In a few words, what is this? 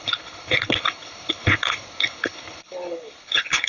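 footsteps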